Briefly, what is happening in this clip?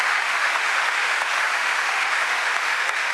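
Large seated audience applauding, a dense and steady sound of many hands clapping.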